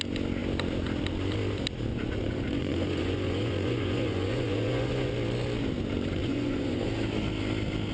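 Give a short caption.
Yamaha Raptor 250 quad's single-cylinder four-stroke engine running under way, its pitch rising and falling as the rider speeds up and eases off.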